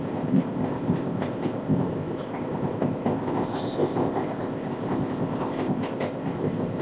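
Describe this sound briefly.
Bombardier R62A subway car of the elevated 7 line heard from inside as it pulls out of a station and runs along the elevated track: a steady rumble with wheels clattering over the rail joints.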